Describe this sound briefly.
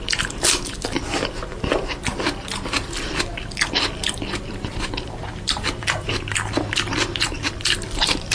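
Close-miked chewing and mouth sounds of a person eating curry and rice by hand: many sharp wet clicks and smacks.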